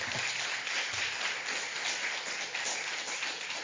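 Audience applauding steadily, the dense patter of many hands clapping.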